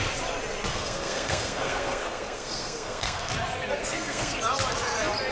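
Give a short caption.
Basketballs bouncing on a hardwood gym floor during warm-ups, an irregular run of low thumps with sharp clicks among them.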